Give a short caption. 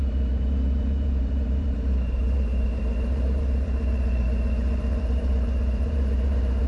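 Chevrolet Camaro 50th Anniversary engine idling steadily, heard from inside the cabin.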